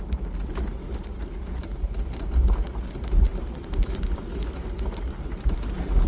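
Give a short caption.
Jeep Wrangler driving slowly on a gravel road, heard from inside the cab: a steady low rumble of engine and tyres on gravel, with small rattles and knocks throughout.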